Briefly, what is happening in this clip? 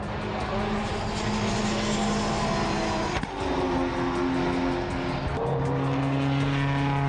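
Modified time-attack race car engines running at high revs as the cars pass at speed, several different cars one after another with abrupt cuts between them. The last engine note sinks slowly in pitch as that car goes by.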